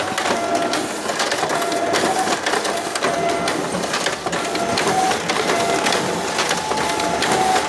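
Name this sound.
photocopier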